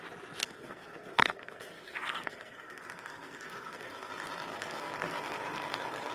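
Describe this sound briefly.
Tri-ang model train running along the track: a steady small electric motor hum with the rattle of wagon wheels on the rails, swelling as the wagons pass close by, with a few sharp clicks.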